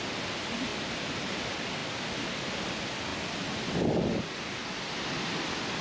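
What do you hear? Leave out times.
Steady roar of La Fortuna waterfall's falling water.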